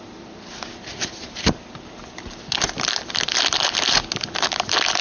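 Crinkling and tearing of a hockey card pack wrapper being handled, after a few light clicks. The crinkling starts about two and a half seconds in and grows loud and dense.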